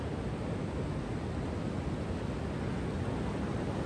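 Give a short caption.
Sea waves washing onto a beach.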